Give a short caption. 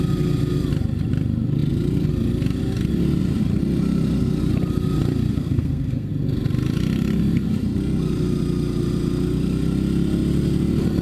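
Modified racing lawn mower's engine heard from the driver's seat, revving hard with its pitch rising and falling again and again as it is driven around the dirt track.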